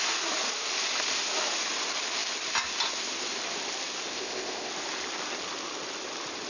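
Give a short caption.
Marinated mutton sizzling hard in hot ghee and oil in a big pot as it is tipped in from a metal plate. The sizzle eases slowly.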